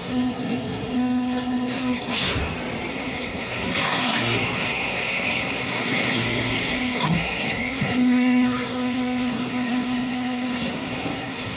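Hydraulic draw press running for deep-drawing a pressure-cooker inner lid: the power pack's motor and pump hum steadily. There is a short rushing burst about four seconds in, and a few sharp metal clicks and knocks from the die set.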